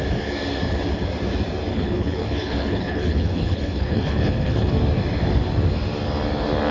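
Aircraft engine noise: a steady, deep rumble that swells a little toward the end.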